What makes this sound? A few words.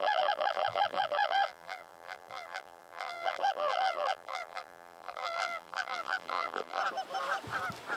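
goose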